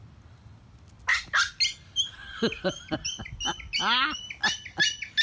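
Small fluffy puppy yapping, a rapid run of short high-pitched yips starting about a second in.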